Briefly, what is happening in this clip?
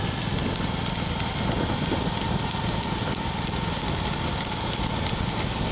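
Motorcycle engines running steadily with wind noise, over the quick clatter of running bulls' hooves on the tarmac road, with people's voices in the mix.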